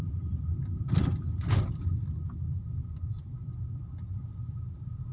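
Low, steady rumble of idling and creeping traffic in a jam, heard from inside a car's cabin. Two brief sharp noises come a little over a second in, about half a second apart.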